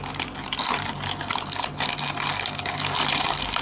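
Cardboard box and clear plastic packaging being handled: irregular rustling, crinkling and small clicks as a portable hard drive in its plastic tray is worked out of its retail box.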